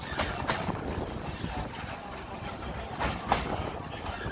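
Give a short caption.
Narrow-gauge steam train rolling: a steady rumble from the wheels and carriages, with several sharp clanks.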